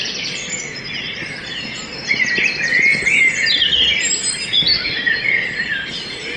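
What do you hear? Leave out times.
Dawn chorus: several songbirds singing over one another, among them a blackbird and a robin.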